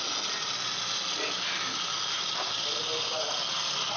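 Small DC motor of a model solar airboat spinning its plastic propeller fan, running steadily.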